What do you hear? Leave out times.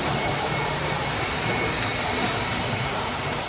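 A steady engine rumble with a noisy wash over it, holding evenly throughout without sudden events.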